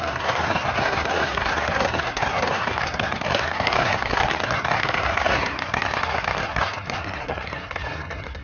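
Strings of firecrackers going off in a dense, continuous crackle of rapid pops, easing slightly near the end.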